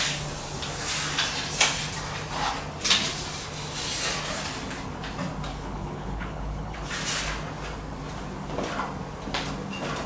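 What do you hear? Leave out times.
Irregular scraping, rubbing and knocking from hands working on a sliding glass door and its frame.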